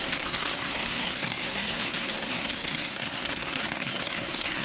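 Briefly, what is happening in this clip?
A 500-gram fireworks fountain, Outlaw Pyro's Psychic, burning with a loud, steady hissing spray of crackling sparks.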